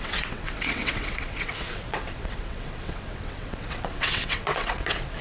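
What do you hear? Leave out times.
Handling sounds of a Smith & Wesson 625 revolver being laid in its foam-lined plastic case: scattered clicks, taps and soft rustles.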